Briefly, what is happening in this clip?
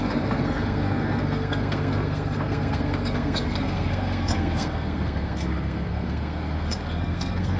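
Construction machine's diesel engine running steadily.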